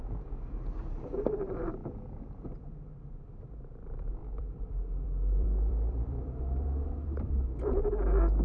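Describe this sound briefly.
Car cabin on a rainy drive: steady engine and tyre rumble.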